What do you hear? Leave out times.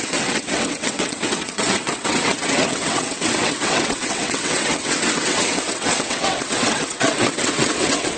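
Crowd applauding, a dense, steady patter of many claps.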